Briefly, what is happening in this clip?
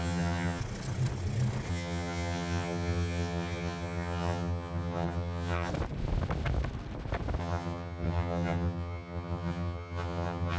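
Road noise of a moving car, with wind buffeting the microphone in uneven gusts.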